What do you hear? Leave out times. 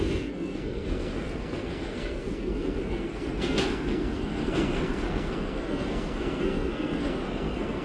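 R160 New York City subway car running through a tunnel: a steady low rumble of wheels on rail, with a few sharp clacks of the wheels along the way.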